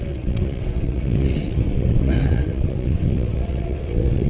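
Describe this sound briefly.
Mountain bike ridden along dirt singletrack: wind rumbling on the chest-mounted camera's microphone over tyres rolling on the trail.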